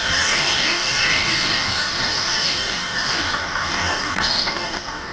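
Electric go-kart's motor whining at a high pitch, the tone drifting slightly as the kart speeds up and slows, with one sharp knock about four and a half seconds in.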